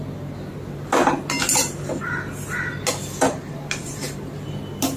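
Spatula stirring grated coconut being dry-roasted in a kadhai: irregular scrapes and sharp clanks against the pan, the loudest about a second in.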